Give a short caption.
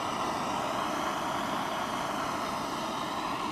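Gas torch flame hissing steadily as it heats a steel piece held in a vise.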